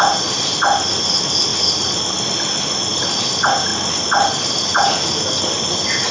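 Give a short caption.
Steady chorus of night insects, crickets, several high trilling tones held without a break.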